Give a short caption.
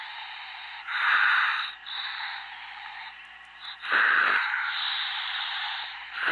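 A diver breathing through a helmet demand regulator, heard over the dive comms channel.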